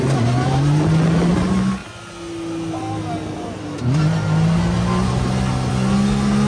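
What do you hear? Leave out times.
First-generation Ford GT's supercharged V8 revving up and down again and again, its pitch swooping as the wheels spin and the car slides sideways on snow.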